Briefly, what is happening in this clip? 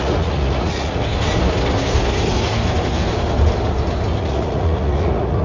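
Steady engine and road noise heard from inside a moving city transit bus.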